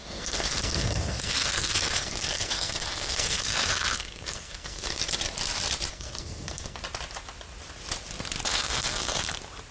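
Plastic foil trading-card pack wrappers crinkling as they are handled and torn open, in bursts over the first four seconds and again briefly near the end.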